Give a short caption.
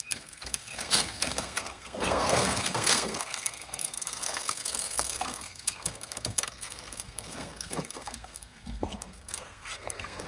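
African elephant calf browsing in dry bush: twigs snapping and leaves tearing and rustling, heard as many small cracks with a few longer rustles.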